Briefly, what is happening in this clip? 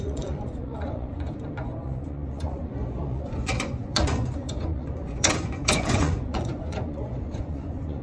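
Adjustable wrench working a brass fitting on a walk-in cooler's copper refrigerant line, with metal clinks and scrapes as it grips and turns.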